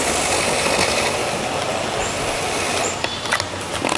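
Steady outdoor background noise, an even rushing hiss, with a faint bird chirp about two seconds in and a few short handling clicks near the end.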